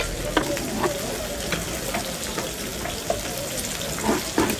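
Meat sizzling in wire grill baskets over a charcoal fire: a steady hiss with frequent short pops and crackles.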